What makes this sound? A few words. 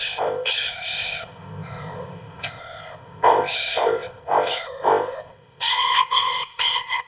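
dog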